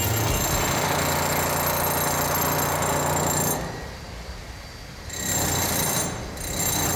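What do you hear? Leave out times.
Wheel loader's diesel engine running at a construction site: a steady mechanical din with a low hum and a high whine.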